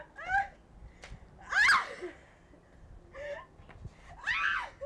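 Girls shrieking and laughing, a few separate high cries with pitch sliding up and down, the loudest about two seconds in.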